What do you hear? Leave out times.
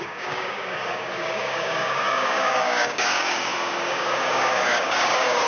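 A field of Maserati GranTurismo MC Trofeo race cars, V8 engines, passing one after another at speed, each engine note rising and falling as it goes by.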